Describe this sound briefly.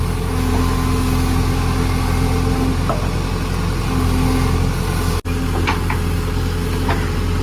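JCB 3DX backhoe loader's diesel engine running steadily under hydraulic load as the backhoe digs and dumps earth.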